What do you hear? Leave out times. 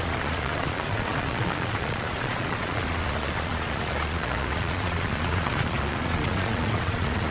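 Steady rain falling on wet pavement, an even hiss.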